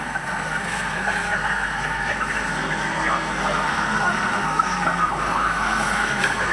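Street noise of road traffic, with people's voices in the background.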